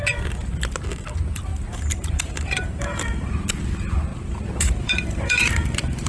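Eating at the table: a metal spoon clinking lightly against a ceramic plate, mixed with short mouth clicks and smacks from chewing. The clicks come scattered, thickest about four and a half to five and a half seconds in.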